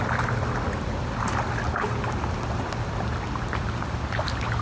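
Outdoor wind rumbling on the microphone, with scattered faint ticks and one sharper click about two seconds in.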